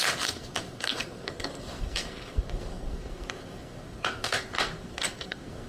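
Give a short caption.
C batteries being pushed by hand into a long plastic battery holder: irregular sharp clicks and knocks of the cells and plastic.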